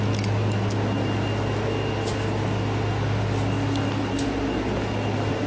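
Steady low hum of room noise with a faint high-pitched whine and a few faint, light clicks.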